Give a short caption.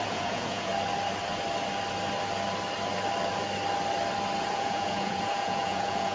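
Emco PC50 CNC lathe running an automatic turning pass on a brass rod: a steady motor whine and hiss from the machine.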